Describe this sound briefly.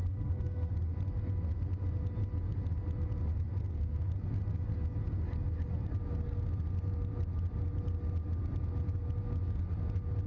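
Airbus A320 cabin noise on the descent to landing: a steady low rumble of the jet engines and airflow.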